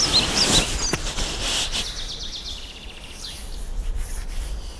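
Hands rubbing over a cotton T-shirt and bare forearm close to a clip-on microphone, a soft rustling with a couple of small clicks. A small bird chirps quickly several times in the first half second and faintly again later.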